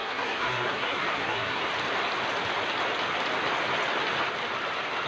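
Heavy rain pouring steadily as an even, dense hiss, easing off slightly near the end.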